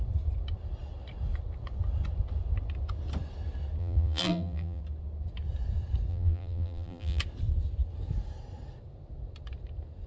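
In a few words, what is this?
impact wrench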